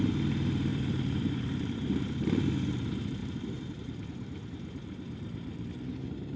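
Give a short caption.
Harley-Davidson Sportster XL1200N's air-cooled 1200 cc V-twin engine running under way.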